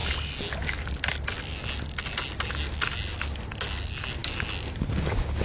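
Fly reel being wound by hand: short, irregular clicks and scrapes over a steady low rumble. About four and a half seconds in, the clicks give way to low thuds.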